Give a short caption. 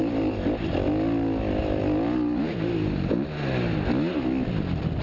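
Motocross dirt bike engine revving hard and dropping back over and over as it is ridden round a dirt track, heard close up from on the rider. The engine pitch climbs and falls repeatedly, with short dips between climbs as the throttle is rolled off.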